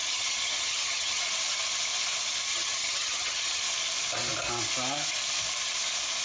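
Diced onions and smoky bacon sizzling in hot oil in a saucepan, stirred with a silicone spatula: a steady frying hiss throughout. A short bit of voice comes through about four and a half seconds in.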